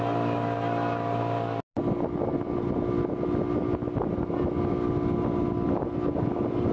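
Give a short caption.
Motorboat engine running steadily at cruising speed, a constant drone with water rushing along the hull.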